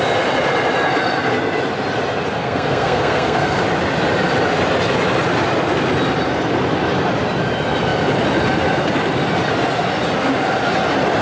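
CSX freight train rolling past: a steady, loud rumble of wheels on the rails, with faint high squeals from the wheels.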